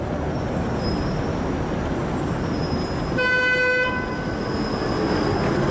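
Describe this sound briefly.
Streetcars running past on their rails in city traffic: first a CLRV streetcar.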